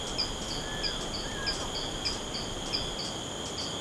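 Soft forest insect chorus, cricket-like: a steady high-pitched drone with a short high chirp repeating about three times a second.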